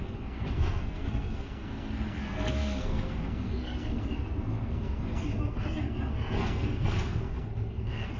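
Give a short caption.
Cabin sound of a Woojin Apollo 1100 electric city bus in motion: a steady low road and drivetrain rumble with rattles from the body and fittings.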